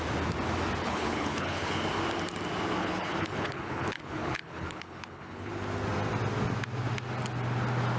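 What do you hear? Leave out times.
Road traffic with a city bus passing close by: a low, steady engine hum.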